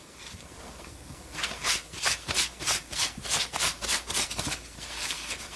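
Paper towel rubbed briskly back and forth over a small wooden block, about three dry scratchy strokes a second, turning into a softer continuous rub near the end.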